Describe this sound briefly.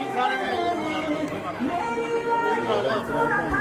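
Overlapping chatter of several people talking at once, with no single clear voice.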